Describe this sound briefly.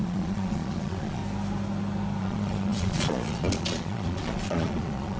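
A cat's paws tapping and knocking against a glass door a few times over a steady low hum.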